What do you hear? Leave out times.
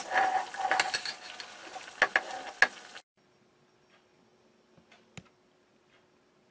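A metal ladle clinks and scrapes against a clay pot and a ceramic bowl as chunks of beef curry stew are served out, with a sizzling, bubbling hiss underneath.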